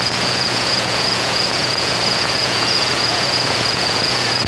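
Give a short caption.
Insects chirring steadily in a high, finely pulsing chorus.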